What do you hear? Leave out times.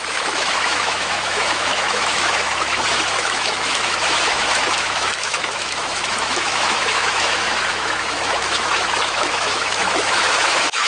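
Seawater rushing and splashing along the hull and in the wake of a trawler moving at idle speed.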